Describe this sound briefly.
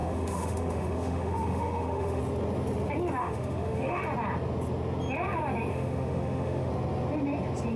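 Diesel railcar engine under load as the train pulls away from a station and gathers speed, heard from inside the car: a steady drone whose pitch slowly rises.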